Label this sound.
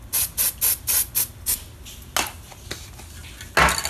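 spray can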